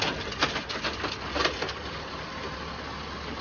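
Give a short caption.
2012 Peterbilt 320 garbage truck with an Amrep automated side loader, running on natural gas, creeping up to the curbside carts.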